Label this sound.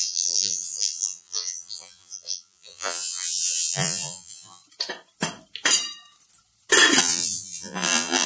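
kitchen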